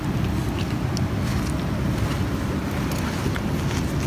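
Wind buffeting the microphone: a steady low rumble with a few faint clicks.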